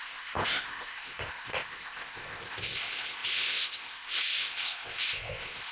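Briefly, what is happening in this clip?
A bent steel rod scraping and sliding over a concrete floor as it is positioned by hand, in a series of short scrapes.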